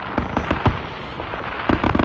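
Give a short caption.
Fireworks going off.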